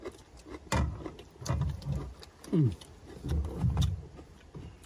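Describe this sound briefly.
Metal cookware being handled: a ladle against a large wok and the wok lifted and knocked, in scattered clinks and knocks with low thumps.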